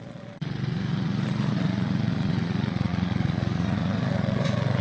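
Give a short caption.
Petrol lawn mower engine running steadily.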